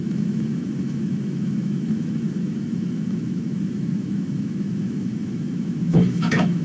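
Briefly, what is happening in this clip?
Film soundtrack audio: a steady low hum with hiss.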